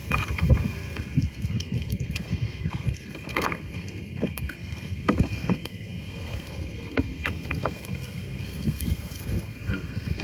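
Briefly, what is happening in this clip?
Small boat moving through a flooded field: water sloshing and plants brushing against the hull, with scattered sharp knocks and clicks as the boat and the snails plucked from the plants are handled.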